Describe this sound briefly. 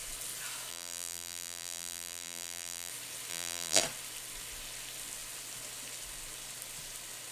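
Food sizzling steadily on the hot grill plate of an electric hot pot and grill.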